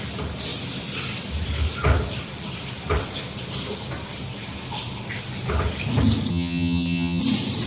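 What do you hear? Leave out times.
Water running from a tap into a sink, with dishes and pots clattering against each other.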